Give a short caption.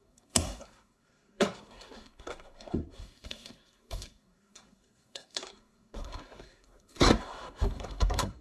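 A cardboard milk carton being cut and handled on newspaper.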